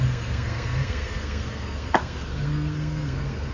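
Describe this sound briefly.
Outdoor vehicle noise: a steady low rumble.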